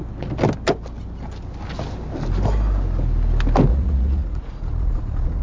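Car door being worked as someone climbs into the front seat: sharp clunks about half a second in and again about three and a half seconds in, with lighter knocks and rustles between them. A low rumble runs underneath.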